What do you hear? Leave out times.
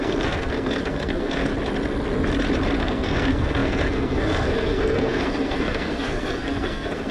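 Mountain bike ridden along a dirt trail: a steady rush of wind over a helmet chin-mounted action camera, mixed with continuous tyre and drivetrain rattle.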